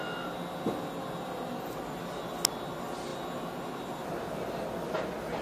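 Steady running noise inside a moving tram car. A high, thin tone stops about half a second in, and there is a knock about a second in and a sharp click a little later.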